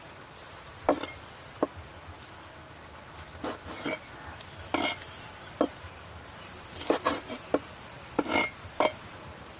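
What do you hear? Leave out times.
A steady high insect trill runs under sharp knife strikes on a wooden chopping board as shiitake mushrooms are sliced.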